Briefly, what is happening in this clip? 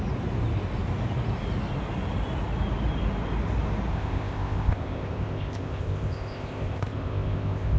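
Steady low engine rumble under an outdoor wash of noise.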